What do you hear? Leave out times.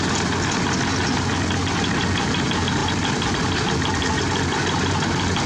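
Diesel engines of crawler excavators and bulldozers running steadily under work.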